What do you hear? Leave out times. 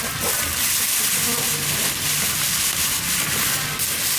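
Dry rice straw rustling and crackling as it is grabbed, shaken and packed by hand.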